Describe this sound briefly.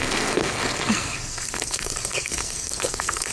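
Sauce sizzling in a wok of fried fish and vegetables.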